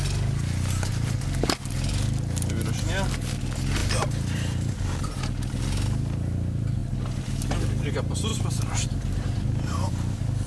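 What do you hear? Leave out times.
Steady low drone of a Zastava Yugo's engine and running gear heard from inside the small car's cabin, with a few clicks and knocks over it.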